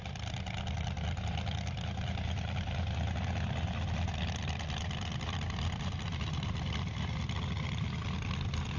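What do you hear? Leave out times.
V8 hill-climb truck engine running with a loud, low rumble at low revs.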